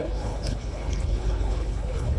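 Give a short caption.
Outdoor café background: faint chatter of other voices over a low steady rumble, with a few light clicks of cutlery on a plate.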